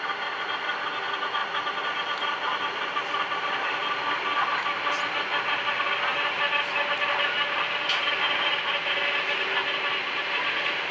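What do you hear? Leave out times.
Freight train hauled by three diesel-electric locomotives passing, their engines running under power as the loaded hopper wagons roll by on steel rails, a steady rumble with a cluster of humming tones that grows gradually louder.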